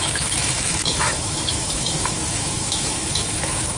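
Chopped cabbage, carrot and capsicum sizzling as they go into hot oil in a wok and are stir-fried, with a steady hiss and scattered clicks of the spatula knocking against the wok.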